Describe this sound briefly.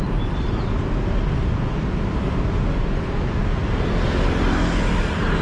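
Road noise from riding a motorcycle in city traffic: a steady low rumble of wind on the microphone, engine and tyres.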